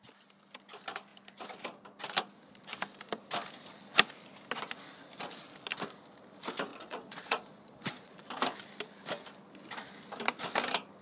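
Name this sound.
crunching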